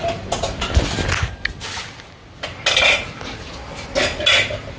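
Scattered sharp clinks and knocks, like dishes or metal utensils clattering, at irregular intervals; the loudest comes about four and a half seconds in.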